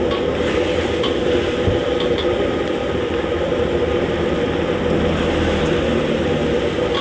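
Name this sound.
wok cooking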